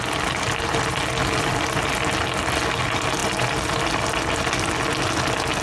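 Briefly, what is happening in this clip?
A pot of laing (taro leaves, pork and shrimp in coconut milk) bubbling at a steady boil, with a constant patter of small pops and a faint steady hum underneath.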